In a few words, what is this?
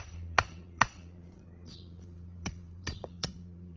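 chopping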